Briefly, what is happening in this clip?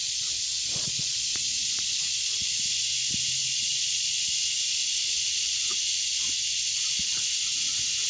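Steady high-pitched insect chorus, with scattered faint rustles and snaps as a German Shepherd and a kitten move about in dry leaves and twigs.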